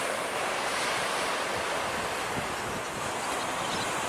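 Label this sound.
jet airliner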